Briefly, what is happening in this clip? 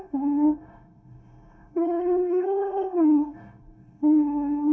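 A man's voice singing long wordless vowel tones.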